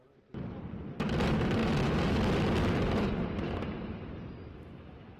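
Controlled implosion of a high-rise apartment tower. A sudden blast comes about half a second in, then a dense run of explosive charges with the loud rumble of the collapse, which fades away over the last two seconds.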